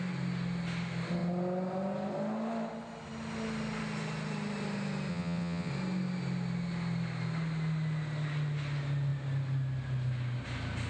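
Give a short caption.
BMW E92 M3's 4.0-litre V8, fitted with high-flow sport catalytic converters and an X-pipe, running on a chassis dyno.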